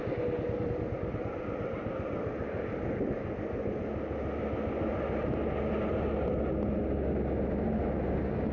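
A vehicle running at road speed, its engine pulsing low under steady road and wind noise. It grows louder about five seconds in.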